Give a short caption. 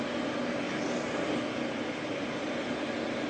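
Pet grooming dryer running steadily, air rushing from its hose with a constant motor hum.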